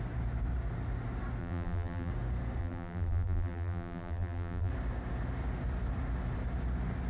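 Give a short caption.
Steady low rumble of road and engine noise inside a car cruising at speed on a highway.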